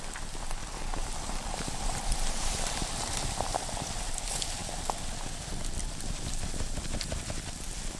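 Water bubbling at the boil in a soot-blackened kettle hung over an open wood fire, with scattered crackles from the burning logs, sharper near the end.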